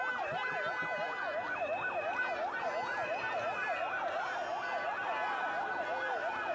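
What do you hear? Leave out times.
Several vehicle sirens in yelp mode, overlapping in fast rising-and-falling wails, over steady held tones.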